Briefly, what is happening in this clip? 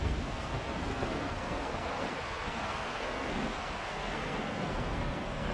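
Steady noisy ambience of an elevated subway station.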